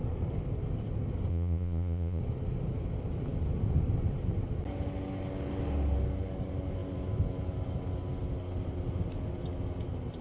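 Wind buffeting the microphone over the running engine of a moving scooter. About four and a half seconds in, a steady engine note with several tones comes through the rumble.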